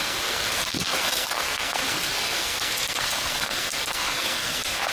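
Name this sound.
ambience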